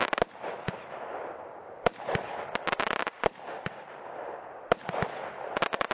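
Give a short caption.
A Mad Ox Kraken 20-shot firework cake firing shot after shot.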